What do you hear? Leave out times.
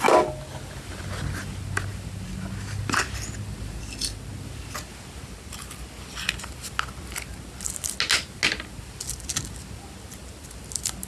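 Glossy and glitter slime handled by fingers in a glass tray: a few scattered taps and sticky clicks.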